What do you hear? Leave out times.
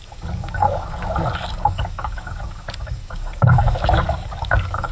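Kayak paddling: steady splashing of paddle strokes in the water, with four sharp knocks spread through.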